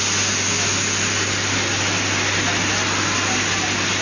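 Standing steam locomotive hissing steadily as it lets off steam, over a constant low hum.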